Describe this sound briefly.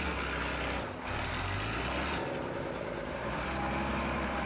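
Off-road truck's diesel engine working hard, its pitch rising and falling as it revs.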